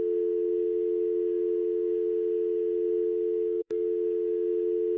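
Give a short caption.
Telephone dial tone.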